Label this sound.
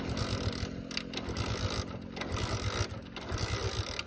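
motorcycle engine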